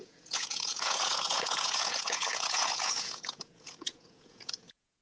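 Crunching, chewing noise close to the microphone as Swedish Fish gummy candy is eaten, lasting about three seconds with a few scattered clicks after. The audio then drops out entirely near the end.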